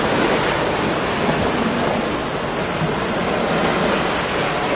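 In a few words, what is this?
sea waves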